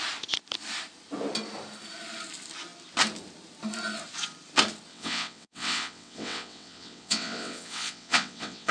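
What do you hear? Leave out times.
A cooking utensil knocking and scraping on a hot tawa in a dozen or so irregular sharp strokes as a lacha paratha fries in ghee, with a faint sizzle underneath.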